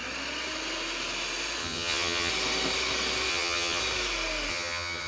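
Electric hand mixer running, its beaters whipping margarine in a glass bowl to make buttercream. A steady whirr whose pitch drops near the end.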